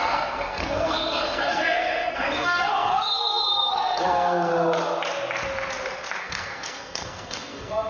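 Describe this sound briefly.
A basketball bouncing on a hardwood gym floor during play, with players' voices and calls throughout. It echoes in a large indoor hall.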